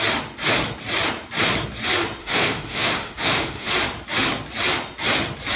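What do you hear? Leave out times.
Knitting machine carriage being run back and forth across the needle bed, knitting rows.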